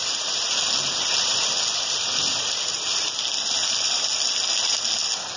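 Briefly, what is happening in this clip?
Heavy rain falling steadily on a street and tiled roofs.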